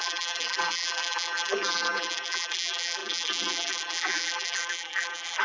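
Water sizzling in a hot wok on a gas flame as it is scrubbed out with a wok brush: a steady hiss, broken by several sharp knocks of the brush against the wok.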